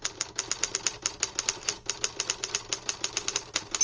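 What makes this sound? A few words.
typewriter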